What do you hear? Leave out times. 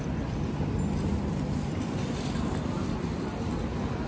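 City street ambience: steady noise of road traffic, strongest in the low end, with no single event standing out.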